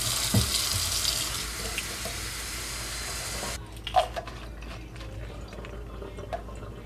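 Kitchen faucet running water into a stainless steel sink, shut off abruptly about three and a half seconds in. A few light knocks follow as a plastic bottle's cap is handled.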